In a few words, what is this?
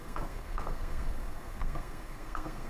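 clicks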